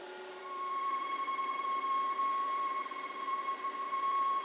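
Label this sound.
metal lathe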